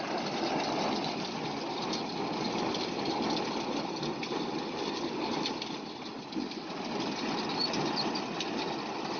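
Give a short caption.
An apple harvester's conveyor running steadily and tipping juice apples into a trailer: a continuous mechanical clatter with many small knocks of apples tumbling onto the heap, over a running engine.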